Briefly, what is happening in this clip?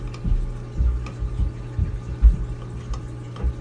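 Fish-room aquarium equipment: a steady low hum of pumps with water trickling and dripping from the filtration. Scattered clicks and low knocks sound over it.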